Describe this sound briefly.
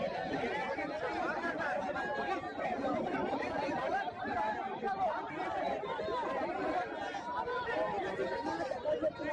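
Large crowd of people talking and calling out over one another, a loud, continuous babble of many voices.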